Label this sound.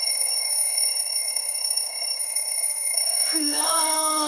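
phone alarm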